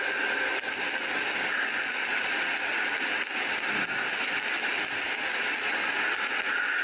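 Steady, loud hiss and crackle of an old, narrow-band recording of the Islamic call to prayer, heard in a pause between the muezzin's phrases.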